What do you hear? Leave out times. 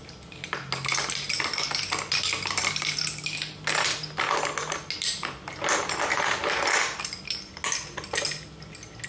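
Lace bobbins clacking against one another in quick, irregular clusters as pairs are crossed, twisted and pulled tight while working bobbin lace.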